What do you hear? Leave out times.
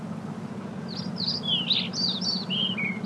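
A small bird chirping in four quick bursts of rapid, high notes, over a steady low hum.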